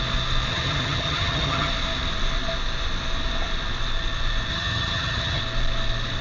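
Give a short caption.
Motorcycle running along at road speed, its engine note steady under a heavy rush of wind on the microphone.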